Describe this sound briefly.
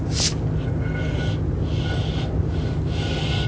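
Steel rear axle shaft of a Ford F-150 being slid slowly by gloved hands into the axle tube: a soft rubbing and scraping.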